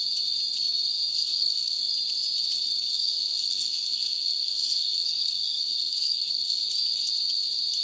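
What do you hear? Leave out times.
Hundreds of Japanese wind bells (furin) tinkling in the breeze, their light strikes scattered throughout, over a steady high-pitched summer insect chorus.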